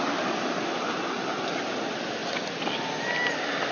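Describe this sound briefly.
Steady rushing road noise of a passing vehicle, slowly fading.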